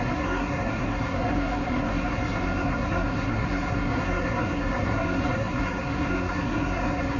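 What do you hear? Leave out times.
Vehicle engine running steadily at a held speed.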